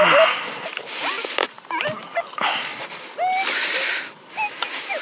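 A hand digging tool scraping and digging through loose, stony ploughed soil in a hole, with one sharp knock a little under one and a half seconds in. A few short chirping tones sound between the scrapes.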